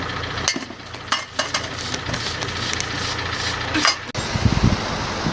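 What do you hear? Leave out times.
Steady engine hum of idling vehicles, broken by a few sharp clicks or knocks.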